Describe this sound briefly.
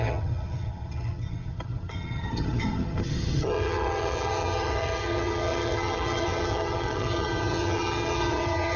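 CSX diesel freight locomotive sounding its horn, a chord of several steady tones, in two long blasts.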